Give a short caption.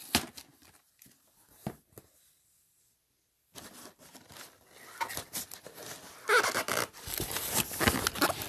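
A cardboard shipping box is opened by hand: tape tearing and cardboard flaps and brown packing paper rustling and crinkling in irregular bursts.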